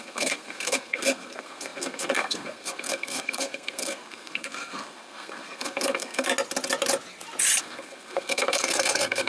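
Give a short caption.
Potato being slid back and forth over a wooden mandoline slicer, cutting thin slices. It is faint.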